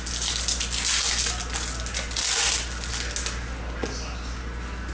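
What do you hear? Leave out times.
Foil trading-card pack wrappers crinkling and tearing as packs are opened and the cards handled.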